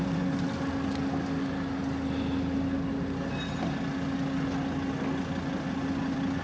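A van's engine idling close by, a steady low hum.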